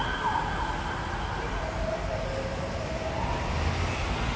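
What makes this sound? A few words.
siren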